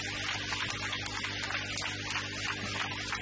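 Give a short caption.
Audience applauding, many irregular claps over a steady mains hum.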